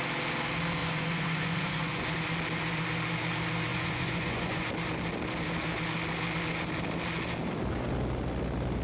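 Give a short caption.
Quadcopter's electric motors and propellers whirring steadily in flight, the pitch stepping up and down with the throttle.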